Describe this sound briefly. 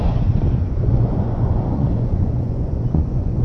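Steady, loud wind rushing over the microphone of a pole-held action camera on a tandem paraglider in flight, a low rumbling buffet of airflow.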